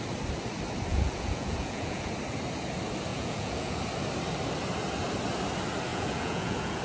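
Steady rush of ocean surf and wind, with a brief low thump about a second in.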